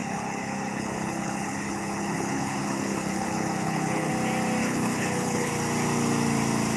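Pickup truck engine running hard under load as it drags a weight-transfer sled down a dirt pulling track, getting steadily louder as it approaches. Near the end the engine's pitch drops as the revs fall.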